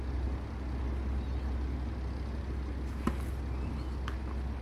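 Steady low outdoor rumble, with two faint sharp knocks about a second apart near the end: tennis ball strikes during a rally on a clay court.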